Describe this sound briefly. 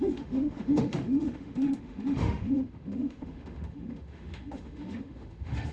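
Racing pigeons in a loft cooing over and over, the low coos overlapping, with a few sharp knocks among them.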